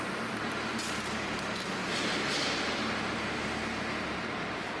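Farm tractor with a front loader running and working, a steady low engine hum with a broad rushing noise over it; the low hum drops away about four seconds in.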